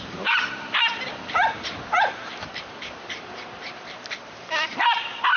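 A dog barking in short, sharp barks: a run about every half second, a pause of about two seconds, then a quicker flurry near the end.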